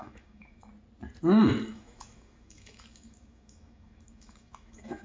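A short voiced sound from a man's throat about a second in, rising and then falling in pitch, just after he swallows a drink. Around it, soft clicks and light scraping as a fork twirls linguine in a pan.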